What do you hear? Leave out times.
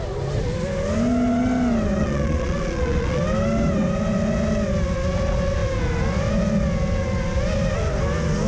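FPV racing quadcopter's brushless motors and propellers whining as heard from the onboard camera, the pitch rising and falling constantly with the throttle.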